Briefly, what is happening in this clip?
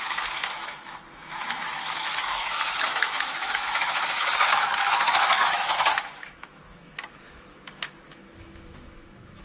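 Small toy RC car (Sulong Toys Strong Power Metal Speed Car) running.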